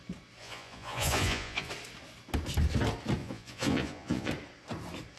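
Plastic car interior trim pieces being handled and pressed into place: an irregular string of knocks, clacks and rustles, the loudest about one and a half seconds in.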